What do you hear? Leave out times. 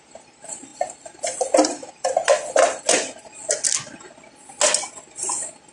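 Clear plastic thermostat guard cover being pressed into place over a wall thermostat by hand: irregular plastic clicks, taps and rattles, a few of them sharp knocks.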